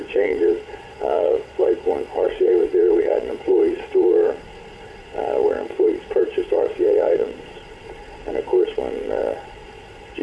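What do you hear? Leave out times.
Speech only: a person talking in short phrases with brief pauses.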